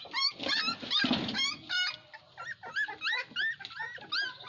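Puppies whining and yelping: a rapid series of short, high-pitched cries, each rising and falling, several a second, with a brief rough noise about a second in.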